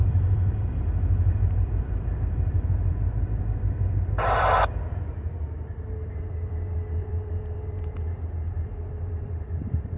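Diesel locomotives running as they pull a train away down the yard, a low steady rumble that drops somewhat about halfway through. Just before the midpoint comes one short loud hiss lasting about half a second.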